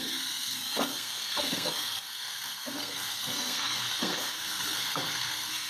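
Chicken pieces sizzling in soy sauce in a frying pan, a steady hiss, while a wooden spatula stirs them with a short scrape against the pan every second or so.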